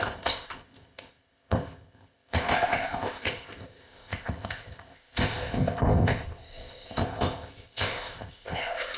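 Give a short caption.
A washing machine's bottom front base panel being fitted by hand: repeated clattering, scraping and clicks as it is pushed and snapped into place.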